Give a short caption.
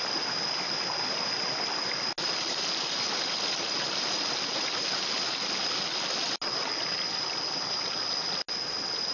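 Whole fish frying in hot oil in a steel wok, a steady sizzle.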